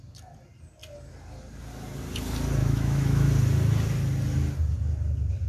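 A motor vehicle passing by: its engine and road noise swell over about two seconds, are loudest around two and a half to three and a half seconds in, then fade, leaving a low engine hum near the end.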